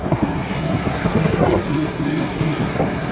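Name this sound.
race engine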